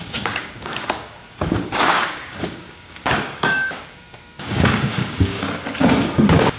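A cardboard box being opened by hand: flaps pulled open and folded back with scraping, knocks and thunks, then a plastic-wrapped wheel lifted out of the box with rustling and bumping, loudest near the end.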